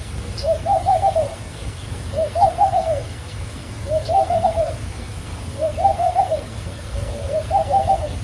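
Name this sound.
bird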